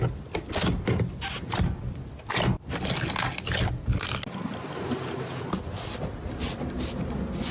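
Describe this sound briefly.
Slime being stretched, pressed and squeezed by hand, giving irregular sticky clicks, pops and crackles.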